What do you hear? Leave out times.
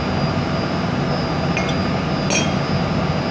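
A steady background hum with a few light clicks.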